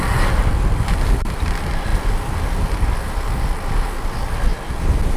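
Steady wind noise on a helmet-mounted action camera's microphone while cycling into a headwind, with street traffic underneath.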